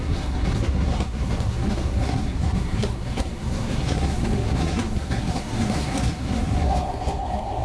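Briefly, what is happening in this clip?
Meter-gauge train with a steady low diesel rumble and repeated wheel clatter over rail joints.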